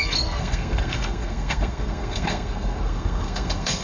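An infant long-tailed macaque gives one short, high, rising squeak. Scattered sharp clicks follow, with two louder knocks near the end.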